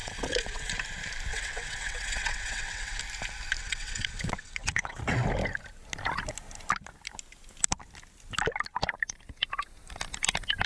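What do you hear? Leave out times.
Underwater sound through a diving camera's housing: gurgling, sloshing water with scattered sharp clicks and knocks while fish are threaded onto a metal stringer.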